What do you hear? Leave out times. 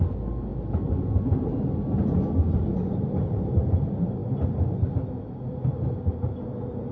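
A Nagasaki Electric Tramway 3000-series tram with a Toyo Denki IGBT-VVVF inverter, heard from inside the cabin as it gathers speed.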